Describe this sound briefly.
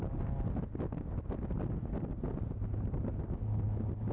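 Mazda MX-5 roadster's four-cylinder engine pulling hard at track speed with the top down, its pitch climbing several times as it works through the gears, under heavy wind rush in the open cockpit.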